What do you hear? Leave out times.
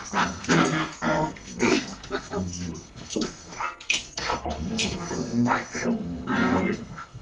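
Two dogs play-wrestling on a bed.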